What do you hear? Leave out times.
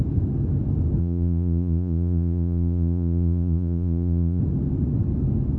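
Steady low cabin noise of a Boeing 737 airliner climbing after takeoff: jet engines and rushing airflow heard through the fuselage.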